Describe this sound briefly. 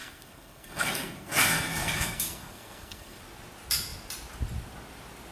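Metal chain and rigging hardware being handled.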